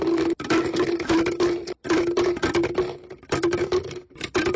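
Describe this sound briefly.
Light clinks and taps.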